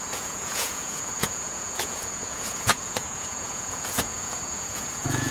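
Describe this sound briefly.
Steady high-pitched trill of crickets, with short sharp knocks of a hoe chopping into soil.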